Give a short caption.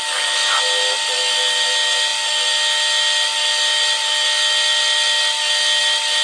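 Drill press running a 21/64-inch twist drill through a threaded leadscrew to cut a cross hole, with a steady whine of many fixed tones.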